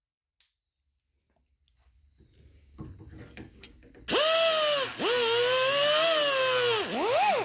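Die grinder with a sanding roll running at a high whine, grinding out the bore of a clutch pedal's pivot hole to clear excess powder coat so the hub will fit. It starts about four seconds in, after faint handling noise, and its pitch dips sharply twice as the roll bites into the metal, then drops away near the end.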